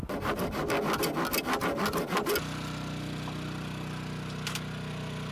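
Fast rasping strokes of a hand tool working the wooden hush box. About two and a half seconds in this gives way abruptly to a portable generator running steadily, hushed inside its foam-lined box.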